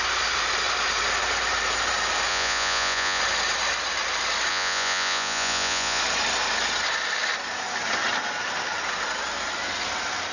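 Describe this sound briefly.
John Deere tractor's diesel engine running as the tractor drives across the maize silage clamp, compacting the chopped maize.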